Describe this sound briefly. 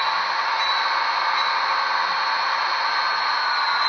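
ESU LokSound sound decoder in a model Union Pacific diesel locomotive playing diesel engine sound through its small onboard speaker: a steady engine drone with a high whine on top.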